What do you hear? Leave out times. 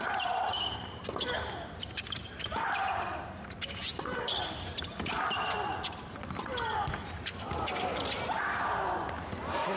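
Tennis rallies on a hard court.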